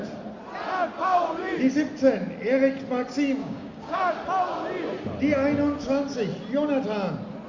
mainz: stadion am bruchweg - the city, the country & me: football stadium of fsv mainz 05, south stands
before the football match mainz 05 - hamburger sv, footbal fans of mainz 05, stadium commentator introducing the teams of hamburger sv and mainz 05
the city, the country & me: october 16, 2010
Mainz, Deutschland, 16 October 2010